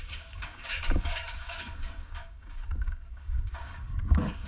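Irregular clicking and rattling close to the microphone over a steady low rumble, with no engine running.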